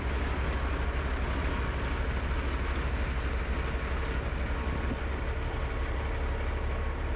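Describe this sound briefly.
Kenworth dump truck's heavy diesel engine running with a steady deep rumble.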